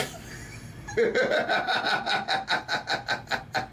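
People laughing hard, a fast run of ha-ha pulses about five a second, starting about a second in after a quiet breathy start.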